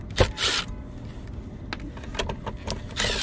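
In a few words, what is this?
cordless drill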